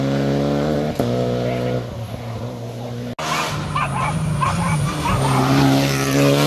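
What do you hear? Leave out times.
Rally cars accelerating hard up a tarmac stage, engines revving up through the gears with a brief dip at each upshift.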